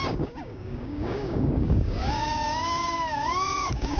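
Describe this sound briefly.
Emax RS2205 2300KV brushless quadcopter motors spinning tri-blade props, a whine whose pitch rises and falls with the throttle, over rushing wind noise.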